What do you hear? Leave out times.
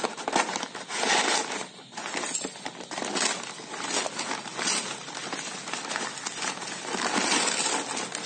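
A brown kraft-paper delivery bag being handled and pulled open by hand, the paper crinkling and rustling in uneven bursts.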